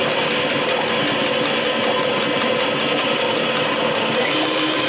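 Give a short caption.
KitchenAid stand mixer running steadily, its motor humming as the beater whips cream cheese and butter frosting in the steel bowl.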